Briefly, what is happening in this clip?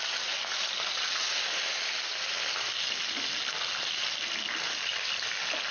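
Raw fish steaks frying in hot oil in a frying pan: a steady, dense sizzle that starts suddenly as the pieces go into the oil.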